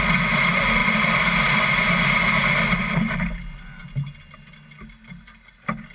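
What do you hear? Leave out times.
Harley-Davidson V-twin motorcycle engine idling steadily.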